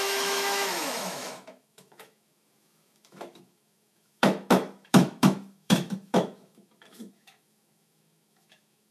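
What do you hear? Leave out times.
Mr. Coffee IDS77 blade coffee grinder grinding beans for a medium grind.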